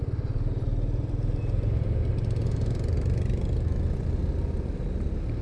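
Motorcycle engine running steadily while being ridden through slow city traffic, heard from the rider's own bike as an even low rumble.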